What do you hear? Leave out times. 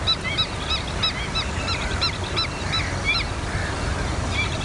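A chorus of many birds calling: chirps, curling whistles and quick runs of high notes, over a low steady rumble.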